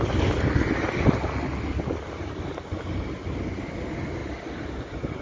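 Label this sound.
tram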